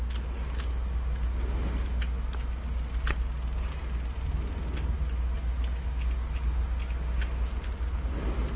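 Steady low electrical hum in the recording, with a few faint clicks, such as a stylus tapping a graphics tablet or a mouse button.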